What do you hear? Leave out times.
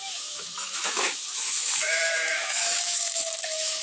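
Sheep bleating: two long, drawn-out calls.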